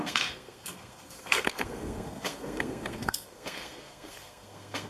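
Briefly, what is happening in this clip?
Handling noise from a painted icon board being lifted, shifted and set down: a string of knocks and scrapes of the board against hands and the table.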